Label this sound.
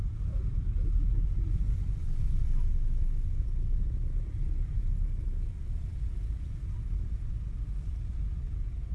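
traffic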